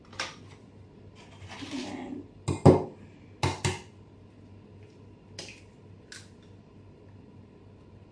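Egg knocked against the rim of a glass mixing bowl to crack it: sharp taps, loudest in two quick pairs about two and a half and three and a half seconds in, then a few lighter clicks of shell.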